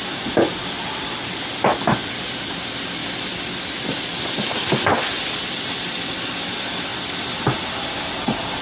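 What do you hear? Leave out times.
Air hissing steadily into a slit vacuum-sealed plastic bag as a compressed pocket-spring mattress expands inside it, with the plastic wrap crinkling and popping now and then. It starts with a burst of crackling and clicks, and after a loud peak the hiss slowly fades.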